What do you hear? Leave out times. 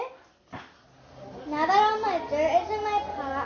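A young girl's voice: short vocal sounds.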